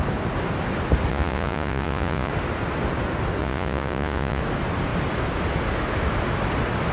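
Steady, even rushing outdoor noise, with a faint low bump about half a second in and a few faint high ticks around five and a half seconds in.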